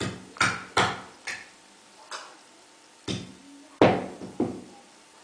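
About eight sharp knocks at irregular intervals, each ringing briefly, the loudest about four seconds in, over a faint steady hum.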